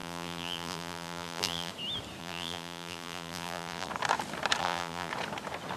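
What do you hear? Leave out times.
Small birds chirping now and then, over rustling and crackling from a large rolled paper print being unrolled and pressed against a tree trunk and from steps on dry brush.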